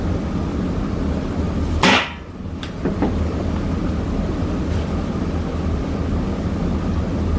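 A single shot from a .22 Gamo Swarm Fusion Gen2 air rifle firing a pellet, a sharp crack about two seconds in, followed by a fainter click under a second later.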